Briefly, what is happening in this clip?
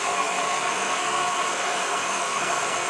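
KitchenAid stand mixer running at medium speed, its whisk whipping a mascarpone cream filling in the steel bowl: a steady motor whine.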